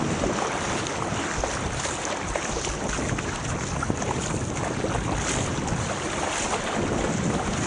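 Wind buffeting the microphone of a camera mounted on a surfski, over the splash and drip of the paddle blades entering the water and the hull running through the sea. The sound is a steady rushing noise with scattered small splashes.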